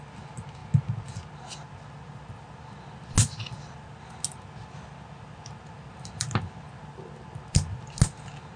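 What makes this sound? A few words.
plastic bricks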